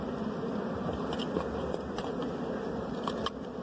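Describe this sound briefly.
Swarm of bees buzzing steadily close to the microphone around their wild nest as its honey is taken by hand.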